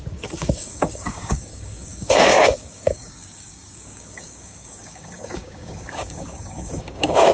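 Small clicks and scrapes of hands working the cooling-system bleed screw on a Peugeot 206's heater hose, opened to check for trapped air, which turns out to be a little. Two short bursts of noise stand out, the louder about two seconds in and another near the end.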